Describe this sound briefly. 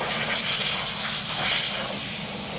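Compressed-air blow gun hissing in uneven bursts as dust and debris are blown off a piece of fiberglass.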